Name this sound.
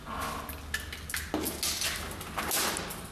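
knocks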